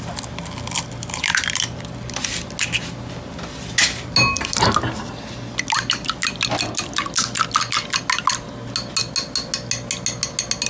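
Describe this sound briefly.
Eggs being cracked into a glass bowl, heard as scattered sharp clicks and taps of shell and glass.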